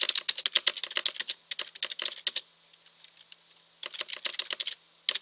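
Fast typing on a computer keyboard: a run of keystrokes for about two and a half seconds, a pause, another short run about four seconds in, and a single keystroke near the end.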